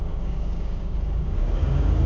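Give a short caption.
Scania single-deck bus engine heard from the rear seats, driven hard.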